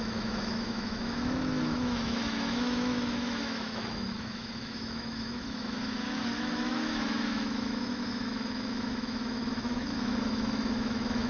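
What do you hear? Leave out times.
TBS Discovery quadcopter's four brushless motors and propellers buzzing, heard from the camera on board, the pitch rising and falling as the throttle changes, over a hiss of rushing air.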